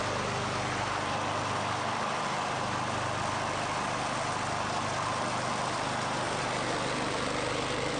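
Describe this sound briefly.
Walk-behind rotary lawn mower's small gasoline engine running steadily at full throttle while mowing grass.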